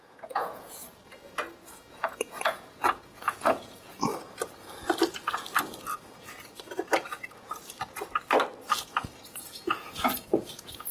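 Irregular metal clinks and knocks of a bar and hands working on a Polaris RZR's secondary clutch to pry the CVT drive belt off.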